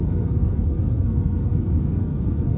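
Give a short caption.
Steady cabin noise inside an Airbus A320-family airliner descending on approach with flaps extended: a low, even rumble of the jet engines and airflow, with a faint steady hum over it.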